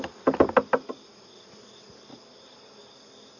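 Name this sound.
beehive frame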